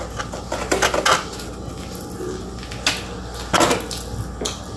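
Chewing and mouth smacking while eating a Philly cheesesteak sandwich: a few scattered, irregular wet clicks, the sharpest a little under four seconds in.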